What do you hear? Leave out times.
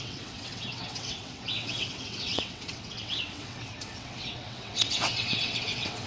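Small birds chirping in repeated short bursts over a steady low hum.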